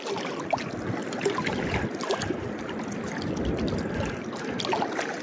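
Small waves lapping and trickling against a rocky lake shore, with scattered small splashes.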